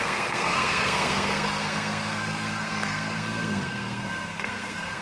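Diesel transit bus engine running as the bus drives off, its pitch dropping about three and a half seconds in and then fading. A railroad crossing's warning bell rings steadily over the street traffic.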